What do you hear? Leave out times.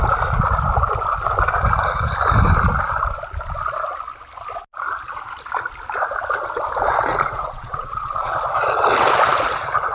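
Water splashing and churning as a crowd of fish thrash at the surface while feeding. The splashing is steady.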